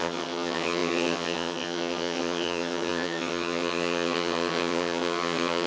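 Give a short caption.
Ocean surf breaking and washing up the beach, a steady rush that swells and eases, with some wind on the microphone.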